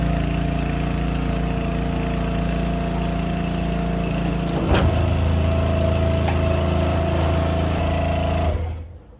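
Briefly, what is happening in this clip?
Gas engine of a 6-inch Wallenstein wood chipper on a tracked carrier, running steadily as the machine drives along on its tracks.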